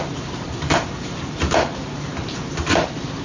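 Kitchen knife cutting an onion on a cutting board: four separate chops, each a sharp knock of the blade on the board, roughly a second apart.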